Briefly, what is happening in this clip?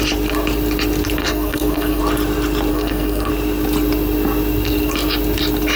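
A cat chewing on a boiled snake: faint, irregular wet clicks of its jaws and teeth over a steady low hum.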